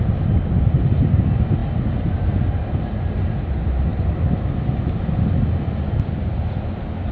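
Wind buffeting the microphone: a steady, gusty low rumble with no clear engine tone in it.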